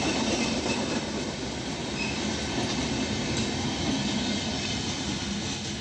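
LHB passenger coaches rolling past on the adjacent track, a steady loud rumble of wheels on rail. It fades near the end as the last coach, the luggage-brake-and-generator car, moves away.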